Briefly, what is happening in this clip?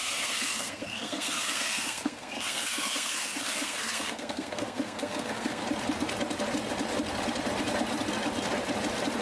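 A small motor running steadily.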